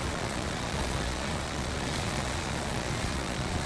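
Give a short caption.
Whitewater of the Eisbach standing river wave rushing steadily.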